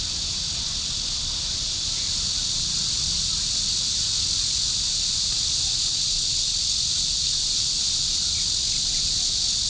in the Park, Cicada cry, traffic sound, Retired elderly and women